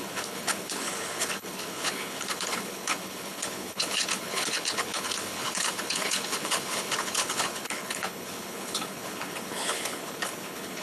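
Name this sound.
clamp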